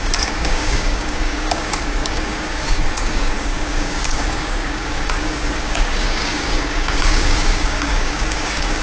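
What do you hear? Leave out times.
Typing on a computer keyboard: irregular runs of key clicks with short pauses, over a faint steady hum.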